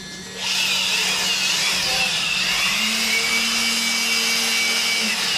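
CNC wood carving machine cutting: a steady low hum, joined about half a second in by a loud high hissing whine from the spindle and bit working the wood, its pitch wavering as the cut goes on.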